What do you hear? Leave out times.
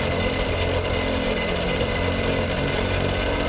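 Briggs & Stratton LO206 single-cylinder four-stroke kart engine running hard at racing speed, heard close from onboard. The note stays high and steady, rising and dipping only slightly.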